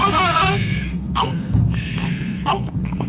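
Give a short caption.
Newborn baby crying.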